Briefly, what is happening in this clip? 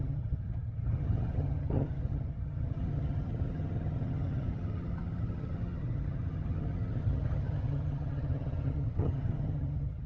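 2017 Harley-Davidson Road Glide Special's Milwaukee-Eight V-twin engine running at low speed in traffic, its pitch rising and falling gently as the bike pulls away and slows.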